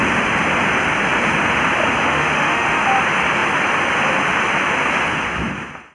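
Steady rushing hiss with no clear pitch or rhythm, fading out about five and a half seconds in.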